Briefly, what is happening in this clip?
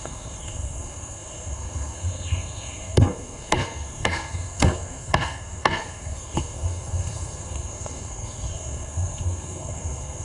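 A knife scraping scales off a whole fish on a wooden chopping block: scratchy strokes and sharp knocks of the blade against the wood, coming in irregular runs. A steady high insect buzz sits underneath.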